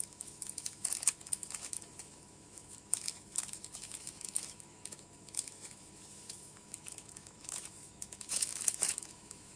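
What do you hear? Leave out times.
Clear cellophane bags crinkling in irregular bursts as their necks are gathered, twisted and tied shut with curling ribbon.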